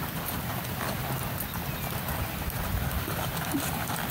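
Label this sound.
horse hooves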